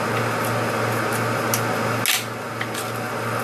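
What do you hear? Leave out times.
Steady low hum and room noise, broken by a few short clicks and rustles as hair is wound onto Velcro hair rollers.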